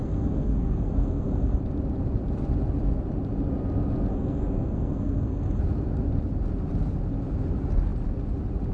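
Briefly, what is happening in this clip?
Airbus A320 cabin noise heard at the window seat: the steady rumble and hum of its CFM56 turbofan engines and airframe as the aircraft taxis.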